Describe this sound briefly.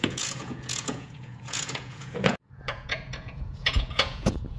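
Ratchet wrench clicking in quick runs as it tightens the nuts holding a stock exhaust downpipe to the turbocharger outlet flange.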